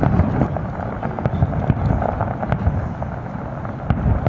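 Aerial fireworks going off: irregular sharp pops and cracks over a steady low rumble.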